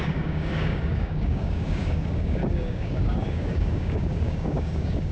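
Wind buffeting the microphone: a loud, low, uneven rumble with brief gusts of hiss.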